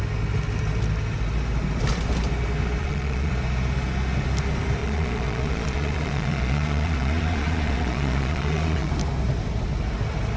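Land Rover Defender 90 300Tdi's 2.5-litre four-cylinder turbodiesel engine running steadily while the pickup drives along the road, heard from inside the cab with road noise. The cab is fairly rattle-free.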